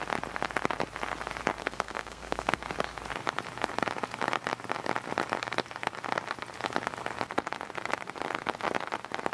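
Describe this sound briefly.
Steady rain, dense close drops striking a surface in a continuous fast patter of small ticks.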